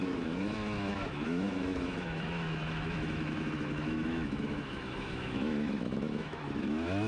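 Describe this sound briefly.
KTM 250 SX single-cylinder two-stroke dirt bike engine running under riding load.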